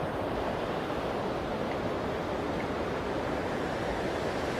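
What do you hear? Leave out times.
Steady rush of a mountain stream or waterfall, slowly growing louder.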